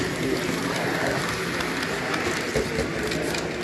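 Steady background noise of a busy indoor hall, with a low murmur of distant voices and no single sound standing out.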